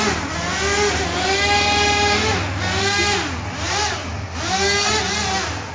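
Small electric fan motors of a toy RC hovercraft whirring, their pitch rising and falling again and again as the throttle is worked.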